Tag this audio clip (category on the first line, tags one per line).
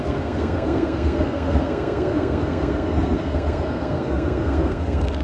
Sound effects > Vehicles
field-recording
Tampere
tram